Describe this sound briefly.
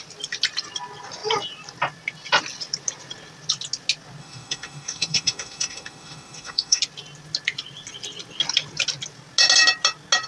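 Silicone whisk clicking and tapping irregularly against a glass mixing bowl while whisking an egg batter.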